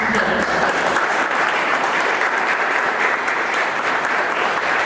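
Audience applauding: dense, steady clapping from many hands that starts suddenly.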